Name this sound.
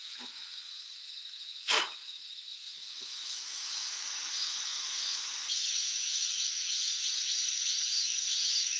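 insects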